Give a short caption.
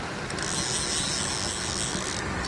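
Small stream rushing steadily over stones and a low waterfall, with wind buffeting the microphone.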